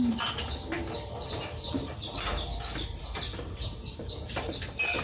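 Young chicks peeping: short falling chirps, about three or four a second. There is a brief low hum of a voice right at the start, and a few light knocks from the table.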